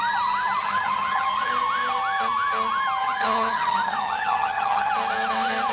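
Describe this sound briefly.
Many fire engines sounding their sirens at once: overlapping wails and fast yelps rising and falling in pitch.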